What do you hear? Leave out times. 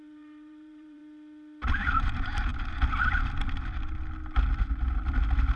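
RC car driving on a paved road, heard from its onboard camera: a loud rumble of motor and tyre noise with a rising whine now and then.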